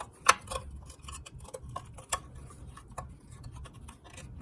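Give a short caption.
Irregular clicks and taps of small metal toy parts and hand tools being handled.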